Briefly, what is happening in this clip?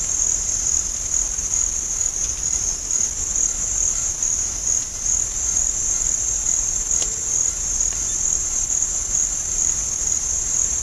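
Steady high-pitched chorus of forest insects such as crickets, trilling without a break.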